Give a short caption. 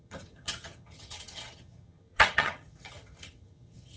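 Small kitchen handling noises as butter is cut with a knife and set into a glass mixing bowl: light clicks and rustling.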